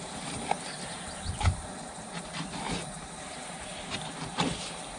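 Fillet knife slicing a bass fillet away from the rib cage, with a few soft clicks and crunches as the blade works over the ribs and pin bones, against a faint steady background hiss.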